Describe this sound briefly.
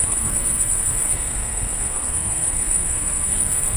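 Steady high-pitched insect drone from the swamp grass, with a faster pulsing trill higher up that comes and goes, over a faint low rumble.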